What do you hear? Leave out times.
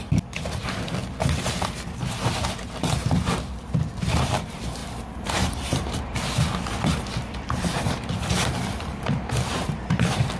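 Hands rubbing spice mix into raw chicken thighs and legs in a plastic bowl: irregular soft clicks, knocks and scrapes of the bowl and a utensil.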